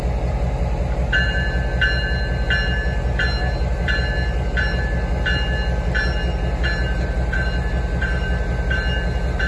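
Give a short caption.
Diesel-electric locomotive engine running loudly at close range as it moves its train forward.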